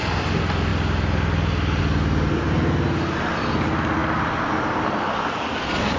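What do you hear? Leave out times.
Road traffic: cars passing close by, a steady rush of tyre and engine noise.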